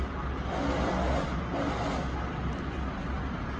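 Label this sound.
fire truck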